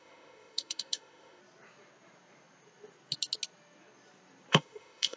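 Clicks from a computer mouse and keyboard. There are two quick runs of four sharp clicks, about a second in and about three and a half seconds in. Near the end comes one louder knock, followed by a couple more clicks.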